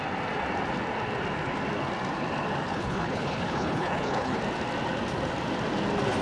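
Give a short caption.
A model freight train rolling steadily along the layout's track, its wheels running on the rails, over the constant murmur of a crowd in an exhibition hall.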